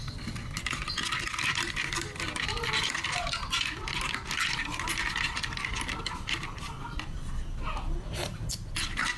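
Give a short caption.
A metal spoon stirring ice cubes in a plastic mug of iced drink.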